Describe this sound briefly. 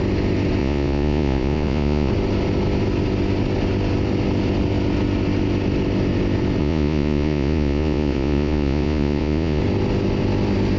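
Yamaha Raptor 700 ATV's single-cylinder four-stroke engine running at a steady cruising speed, heard from the rider's seat.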